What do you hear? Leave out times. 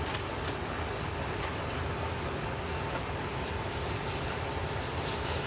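Steady low rumble of a busy food-stall kitchen, with a faint steady hum and a few sharp light clicks.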